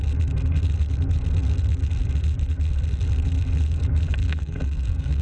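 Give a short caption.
Steady low rumble of wind buffeting a GoPro Hero's microphone on a moving bicycle, mixed with road noise.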